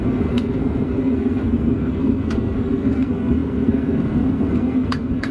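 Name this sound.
hammer and anvil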